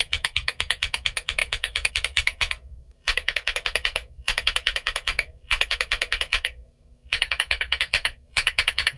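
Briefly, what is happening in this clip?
Typing on a Womier SK75 mechanical keyboard fitted with Womier POM linear switches and DS PBT Cherry-profile keycaps. Rapid keystrokes come in runs broken by brief pauses.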